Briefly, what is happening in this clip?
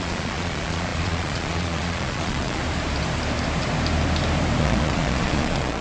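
Steady rain falling on dense broad-leaved tropical foliage, a continuous hiss with scattered close drops ticking on leaves.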